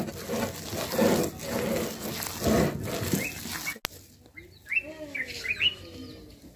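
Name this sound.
dough kneading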